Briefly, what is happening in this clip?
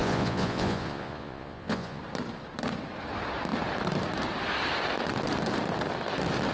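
Fireworks display: sharp bangs of bursting shells in quick, irregular succession.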